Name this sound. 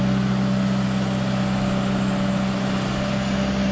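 boat hoist engine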